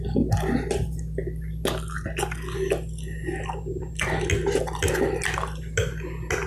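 Close-miked chewing and mouth smacking as a man eats a buttered dinner roll and fried chicken, with scattered sharp clicks of a metal fork on the plate.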